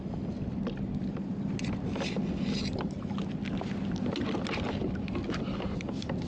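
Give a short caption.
Fishing kayak on the water: a steady rush of water and wind, with scattered knocks and clicks of gear against the hull.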